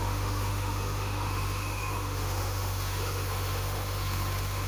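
Tractor's diesel engine running steadily, pulling a tillage implement through the soil.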